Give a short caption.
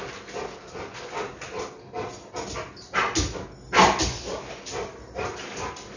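A large black dog whining and yipping in short, irregular bursts, begging for food held up out of its reach.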